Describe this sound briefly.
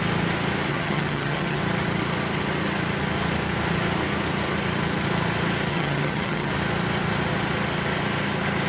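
Small single-cylinder-class diesel engine of a mobile concrete mixer running steadily at constant speed, turning the drum.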